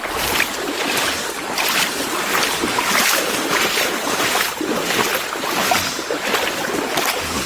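Water sloshing and splashing as a person in waders wades through shallow marsh water, towing an inflatable boat whose bow pushes a wake. The sloshing surges again and again as he strides.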